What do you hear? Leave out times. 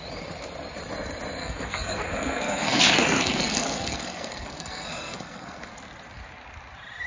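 Arrma Big Rock 3S RC monster truck driving over gravel.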